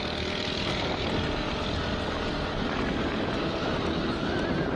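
Motorcycle engine running while riding along a road, with wind buffeting the microphone.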